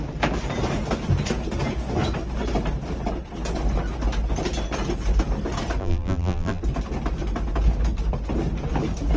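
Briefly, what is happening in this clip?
Room contents rattling and creaking as an apartment shakes in a strong earthquake: a continuous low rumble with dense, irregular clicks and rattles.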